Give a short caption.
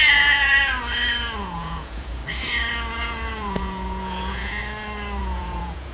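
A cat yowling: two long, drawn-out calls.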